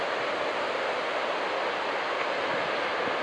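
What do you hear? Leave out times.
Steady, even rush of breaking ocean surf.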